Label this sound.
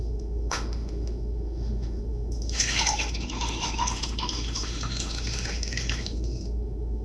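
whispering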